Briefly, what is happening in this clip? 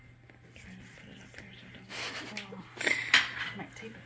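Steady low hum.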